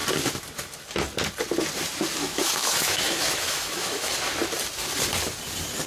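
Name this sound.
bubble wrap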